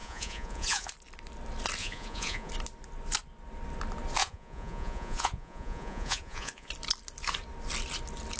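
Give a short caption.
Clear bead-filled slime being squeezed and kneaded by hand, giving irregular wet crackles and sharp pops as air bubbles trapped in it burst.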